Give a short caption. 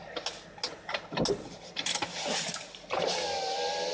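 Inside a car's cabin, the car slows to a stop, its running note falling and fading. A few sharp clicks and knocks follow.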